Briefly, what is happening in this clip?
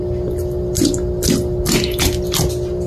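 Asian water monitor chewing chicken: a run of sharp, irregular clicks and snaps from its jaws working the meat, bunched into two spells, over a steady low hum.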